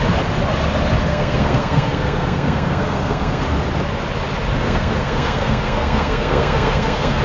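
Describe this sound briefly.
Steady wind noise on the microphone over the rush of water along the hull of a sailboat moving through the sea.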